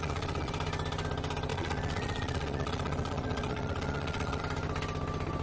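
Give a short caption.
A wooden boat's inboard engine running steadily under way, with a rapid, even pulse.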